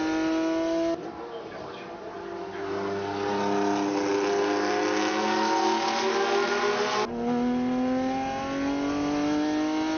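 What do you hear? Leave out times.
In-cockpit sound of a Ferrari 365 GTB/4 Daytona's V12 at racing speed.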